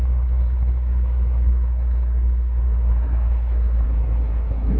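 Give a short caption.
A car transporter truck driving, its engine giving a steady low drone under road and wind noise, heard from a camera on the roof of the minibus it carries.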